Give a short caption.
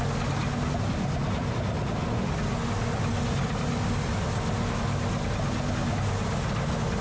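Crawler bulldozer's diesel engine running steadily, heard from inside the operator's cab, a loud low drone that does not let up.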